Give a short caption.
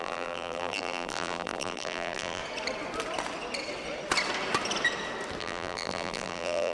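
Badminton doubles rallies on an indoor court: sharp racket strikes on the shuttlecock at irregular intervals, mixed with short squeaks of court shoes on the floor, over voices from around a large hall.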